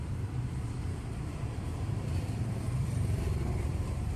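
Steady low rumble of street traffic, with no distinct events standing out.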